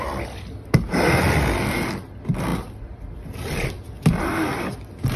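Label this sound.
scraper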